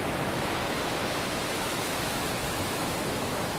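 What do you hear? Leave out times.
A steady wash of noise in a relaxation track.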